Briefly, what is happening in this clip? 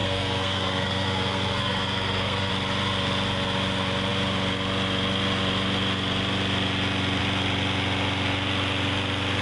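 Briggs & Stratton 675 Series single-cylinder engine on a Troy-Bilt walk-behind lawn mower running steadily at a constant speed, without surging, on a freshly cleaned carburetor.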